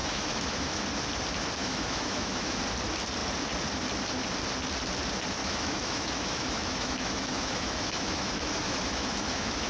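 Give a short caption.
Steady rain falling, a constant even hiss, with a few louder single drips of rainwater standing out now and then.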